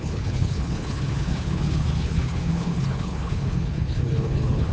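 Steady low background rumble, with a short faint hum about four seconds in.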